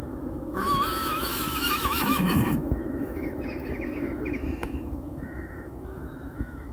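A horse whinnying once, a wavering call of about two seconds starting about half a second in, over a steady low rumble.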